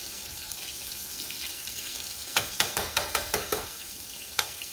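Breaded whole catfish frying in hot oil: a steady high sizzle, with a quick run of sharp clicks and pops about two seconds in and one more near the end.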